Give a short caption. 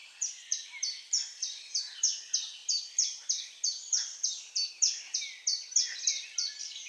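Songbird chorus in spring woodland.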